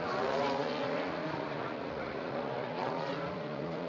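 Several GT4 race car engines running hard together, their pitch sliding down and then climbing again about two and a half seconds in.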